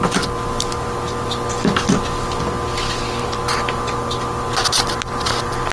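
Light clicks and taps of small metal tools and carburetor parts being handled and set down on a workbench, over a steady background hum. The sound cuts off abruptly near the end.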